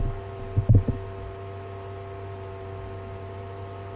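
A single low thump about a second in, preceded by a few faint clicks, then a steady electrical hum with several faint steady tones.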